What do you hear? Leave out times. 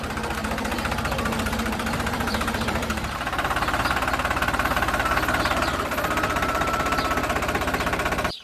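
Tractor engine running with a knocking beat.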